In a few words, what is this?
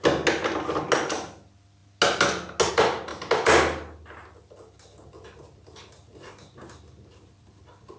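screwdriver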